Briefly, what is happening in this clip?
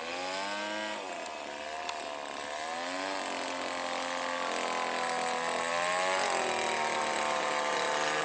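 Two-stroke petrol grass-cutter engine powering a radio-controlled model airplane in flight, its pitch sliding up and down with throttle and as the plane passes.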